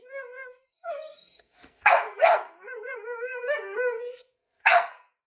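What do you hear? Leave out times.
Blue heeler begging for food: short sharp barks, mostly in pairs, broken by wavering, whining 'talking' sounds that rise and fall in pitch.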